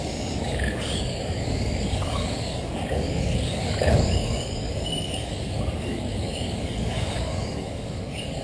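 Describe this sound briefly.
Electric RC race cars running on a carpet track, their motors whining in short glides that rise and fall with the throttle, over steady hall noise, with a couple of brief knocks.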